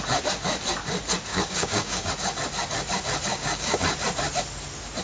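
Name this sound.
hand saw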